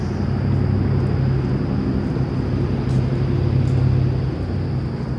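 Low engine hum of a passing motor vehicle, swelling up at the start and fading away near the end.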